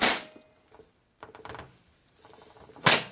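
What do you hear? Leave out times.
Irregular metallic clicks and clinks of hand tools working on a cast transmission case: a T-handle socket wrench turning and knocking against the studs and nuts.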